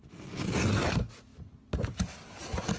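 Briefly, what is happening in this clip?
Cardboard boxes being handled.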